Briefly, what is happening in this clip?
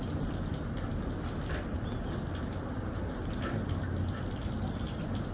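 Hummingbirds giving thin, high chirps and short rapid twittering series around the feeder, over a steady background patter of rain.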